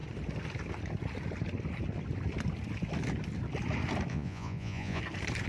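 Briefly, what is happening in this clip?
Wind buffeting the microphone over sloshing, splashing water.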